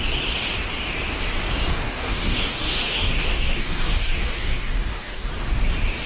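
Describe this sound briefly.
Outdoor ambience: wind rumbling on the microphone, with small birds chirping again and again in short high phrases.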